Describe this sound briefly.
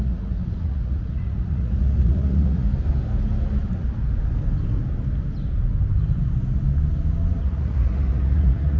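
City street traffic.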